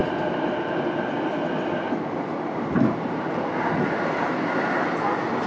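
Running noise heard inside a JR East E233-series electric train's motor car: a steady whine and the rumble of wheels on rail, with a single knock just before three seconds in.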